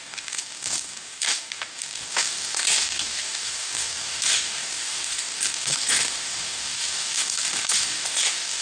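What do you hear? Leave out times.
Irregular sharp snaps and cracks, like twigs or wood being handled and broken.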